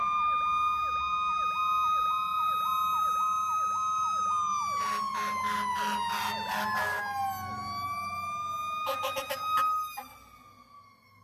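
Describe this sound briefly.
Fire engine sirens wailing, rising and falling in pitch, with a faster pulsing siren tone underneath. Several harsh horn blasts come in.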